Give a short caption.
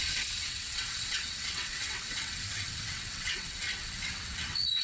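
Meat sizzling on a flat-top griddle while a metal spatula scrapes and taps across the griddle, chopping and turning the pieces.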